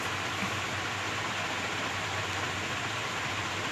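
Steady, even hiss of background noise with a faint low hum underneath.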